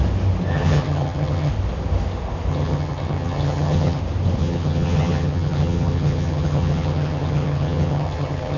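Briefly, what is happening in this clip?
Hong Kong Light Rail Kawasaki train running along the track, heard aboard the trailer car: a loud, steady low rumble of the car on the rails with a few faint clicks.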